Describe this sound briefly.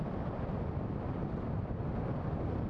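Steady wind rushing over the microphone of a camera on a moving car, mixed with tyre and road noise at cruising speed.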